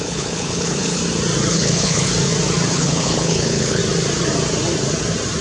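A motor engine running steadily, getting a little louder about one and a half seconds in.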